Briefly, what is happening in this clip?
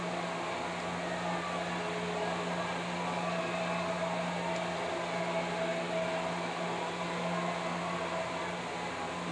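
A steady machine hum with a low drone that holds unchanged throughout.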